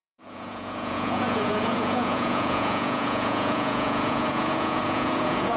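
Maxis automatic carpet washing machine running, its motors driving rotating brush discs over a wet carpet: a steady mechanical hum with a high hiss. It fades in over the first second and a half.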